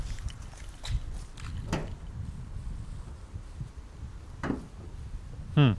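Footsteps and a few light knocks and clicks as a Citroën C3 Picasso's bonnet is released and lifted, over a low rumble of handling noise on the handheld microphone.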